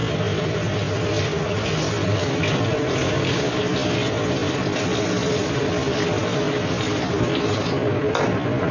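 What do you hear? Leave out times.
Kitchen tap running into the sink.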